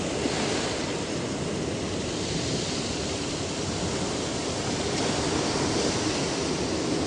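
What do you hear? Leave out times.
Sea surf breaking and washing over rocks.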